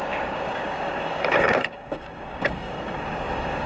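Steady road and engine noise inside a moving car's cabin, with a short loud burst about one and a half seconds in and a small click about a second later.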